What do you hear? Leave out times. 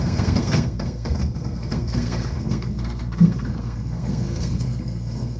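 Komatsu hydraulic excavator's diesel engine running while its bucket crunches and clatters through the wrecked speedboat and demolition rubble.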